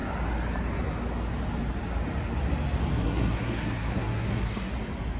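Steady road traffic noise: the low rumble of vehicle engines and tyres, a little louder about two and a half seconds in.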